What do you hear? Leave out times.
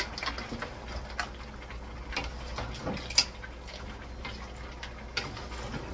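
Wooden spatula knocking and scraping against a wok while stirring a seafood stir-fry, giving irregular light clicks and taps.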